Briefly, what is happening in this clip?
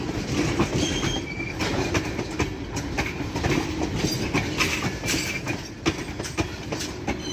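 Freight train of tank cars rolling past close by: a steady rumble with rapid clickety-clack of wheels over the rail joints, and short high squeals from the wheels now and then.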